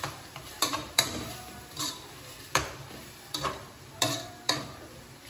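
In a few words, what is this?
stirring pot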